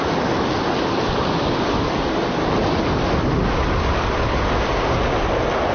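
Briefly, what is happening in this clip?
River rapids rushing over boulders: a steady wash of whitewater, with wind gusting on the microphone as an uneven low rumble.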